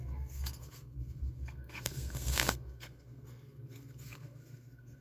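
A sheet of paper rustling and sliding as it is pushed under a receiver's power-supply board, with a louder rustle about two seconds in and small clicks from handling the board.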